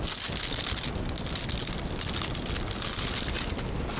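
Clear plastic packaging bags crinkling as they are handled, loudest about half a second in, then lighter rustling.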